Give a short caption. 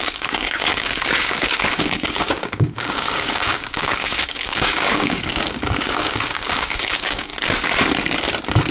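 Shiny foil trading-card pack wrappers being torn open and crumpled by hand: continuous crinkling with many sharp crackles.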